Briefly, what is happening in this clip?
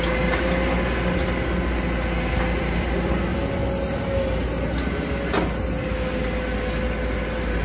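Kobelco SK200 tracked excavator working: its engine runs steadily under a whine that wavers in pitch as the arm digs. A few sharp knocks come through.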